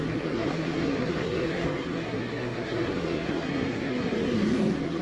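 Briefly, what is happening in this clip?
Husqvarna Svartpilen 401's single-cylinder engine under way, with its note rising and falling with throttle and gear changes over steady wind rush.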